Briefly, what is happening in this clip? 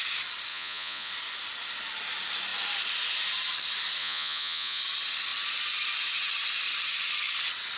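Motorised toy train running on a plastic track: a steady, high hissing whir of the locomotive's small motor and wheels.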